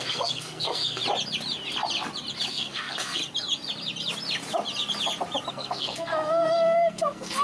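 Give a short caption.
Rooster clucking now and then over a constant high, rapid chirping.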